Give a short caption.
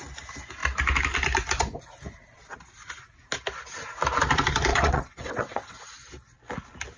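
Discbound planner pages of thick paper being pulled off their discs a few at a time: repeated snapping clicks and paper rustling.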